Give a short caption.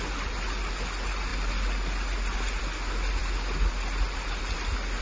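A small forest stream flowing and trickling steadily, with a low rumble underneath and a few soft thumps.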